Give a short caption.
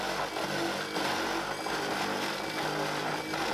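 Goodnature M-1 cold-press juicer's grinder chopping carrots: a loud, crunching grind full of sharp cracks and crackles over the running motor.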